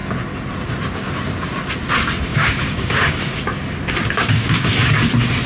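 A Pembroke Welsh corgi panting close by, then a run of knocks and scuffs on the floor in the last couple of seconds, loudest near the end, as he turns and moves off. His gait is weakened by degenerative myelopathy.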